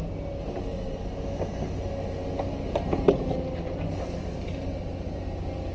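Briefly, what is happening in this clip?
Cat 320DL hydraulic excavator's diesel engine running steadily as it works, loading a dump truck.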